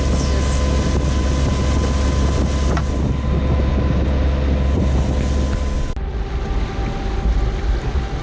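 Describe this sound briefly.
Boat engine running steadily, with wind on the microphone.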